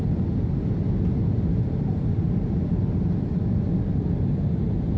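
Steady low rumble of a Boeing 767-300 airliner's engines and rushing air, heard inside the cabin on final approach with the flaps extended.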